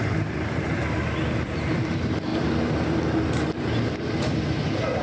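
A vehicle engine running close by: a steady low rumble, with a few short knocks along the way.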